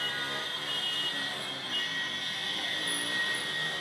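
Many motorcycle engines running and revving together in slow, dense traffic, with steady high tones held above them.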